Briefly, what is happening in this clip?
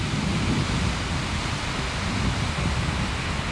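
Sea surf washing onto a beach: a steady rushing noise of breaking waves.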